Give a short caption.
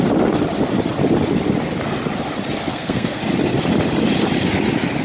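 Wind buffeting the microphone in gusts over the wash of sea waves breaking on rocks and concrete breakwater blocks.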